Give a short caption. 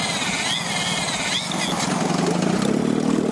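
Evinrude 3 hp two-stroke outboard motor starting and running unevenly, its pitch wavering. The owner is chasing a carburetor fault that keeps it from staying running.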